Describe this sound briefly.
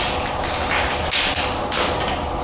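A small clear plastic parts bag crinkling as it is handled.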